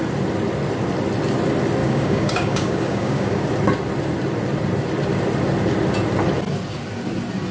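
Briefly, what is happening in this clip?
Stir-fried peppers and mushrooms sizzling in a stainless steel wok while a metal spatula scrapes the pan and clicks against it now and then, scooping the last pieces out.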